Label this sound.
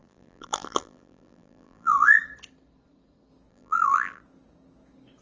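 parrot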